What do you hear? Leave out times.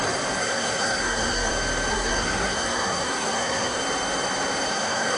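Mazak CNC lathe running a part with flood coolant spraying.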